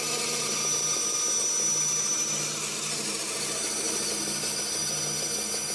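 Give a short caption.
Bandsaw running.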